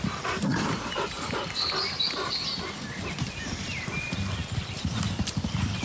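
Hooves of a herd of mares trotting and cantering over soft, wet grass: a rapid, irregular patter of dull hoofbeats, with one louder thud about half a second in.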